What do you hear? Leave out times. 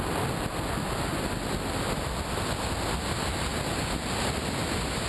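Steady rushing wind noise on the microphone of a camera mounted on a flying RC plane, even and unbroken.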